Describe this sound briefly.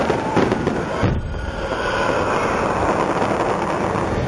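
A dense fireworks barrage: continuous crackling.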